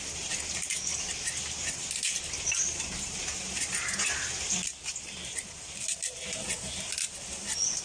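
A knife blade scraping scales off a small fish in quick, irregular strokes: a string of faint, sharp scrapes and clicks.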